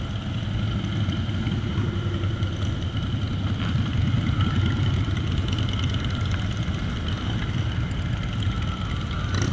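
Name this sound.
motorcycle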